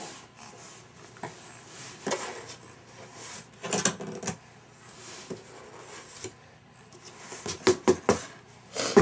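Scattered light taps and rustles of a cardboard box as a baby shifts and is handled inside it, with a quick run of sharper clicks about eight seconds in and another just after nine.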